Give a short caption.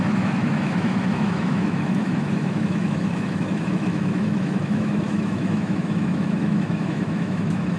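KiHa 48 diesel railcar's engine idling steadily while the railcar stands still.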